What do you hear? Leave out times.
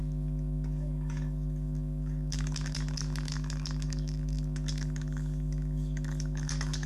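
Aerosol spray-paint cans rattling in short bursts as they are shaken and handled, several times, over a steady low hum.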